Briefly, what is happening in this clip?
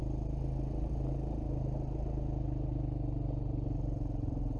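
ATV engine running steadily as the quad is ridden.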